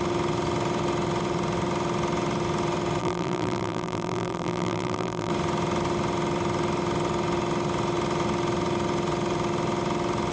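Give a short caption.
Steady mechanical hum of an 8 mm film projector running, with a constant whir and no changes; no sound of the streetcars themselves, as regular 8 mm film carries no soundtrack.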